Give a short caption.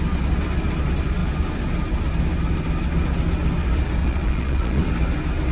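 Class 73 electro-diesel locomotive's diesel engine running steadily under power, heard from inside the cab.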